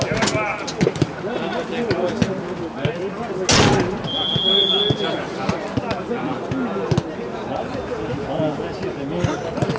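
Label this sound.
ball kick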